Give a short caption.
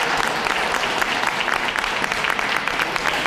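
Audience applauding, many hands clapping steadily.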